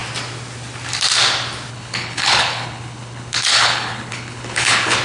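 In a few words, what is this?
drawing on paper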